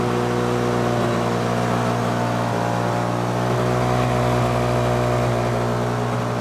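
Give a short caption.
Lawn-Boy 4651 mower's two-stroke engine running fast and steady at full throttle, its pitch wavering slightly.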